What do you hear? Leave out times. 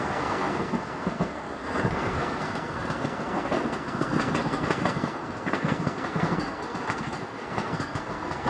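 Vande Bharat Express trainset rushing past close alongside on the next track: a steady, loud rumble and rattle of wheels and coaches, heard from the open door of a local train.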